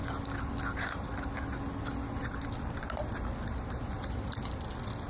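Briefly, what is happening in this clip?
Donovan Pinscher puppy chewing raw chicken neck, irregular wet chewing with scattered crunches and a few sharp cracks, over a steady low background hum.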